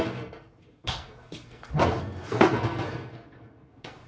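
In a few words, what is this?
microwave oven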